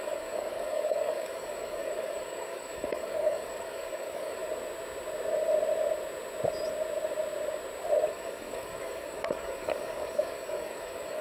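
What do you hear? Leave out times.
Muffled sound heard by a camera under water.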